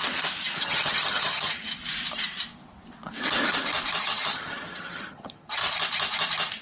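Airsoft guns firing on full auto in the field: three bursts of rapid sharp clicks, about seven shots a second, each lasting one to two seconds with short pauses between.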